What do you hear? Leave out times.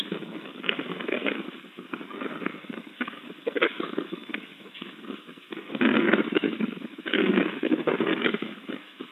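Eastern ospreys moving about on their stick nest during a feeding: irregular bursts of rustling and scuffling, with scattered soft clicks and pecks.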